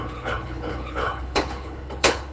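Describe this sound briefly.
Boat trailer's front jack being cranked.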